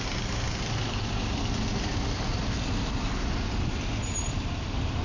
Sound effects > Vehicles
A bus stopping by in Tampere, Finland. Recorded with OnePlus Nord 4.
bus, transportation, vehicle